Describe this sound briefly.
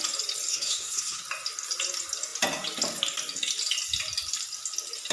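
A papad deep-frying in hot oil in a steel pan.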